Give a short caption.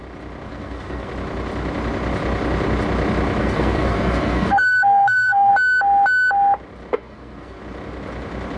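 Two-way fire radio sounding hi-lo alert tones, alternating high and low beeps.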